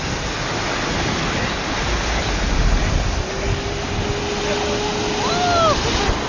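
Surf breaking and washing onto a sandy beach, heard as a steady rushing noise, with wind on the microphone.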